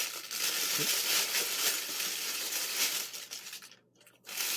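Paper bag rustling and crinkling as it is handled, stopping briefly about four seconds in and then starting again.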